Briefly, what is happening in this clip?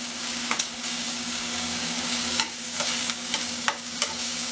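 Diced pre-cooked ham sizzling in a stainless steel skillet as it browns, with a spatula scraping and clicking against the pan as the cubes are stirred and turned.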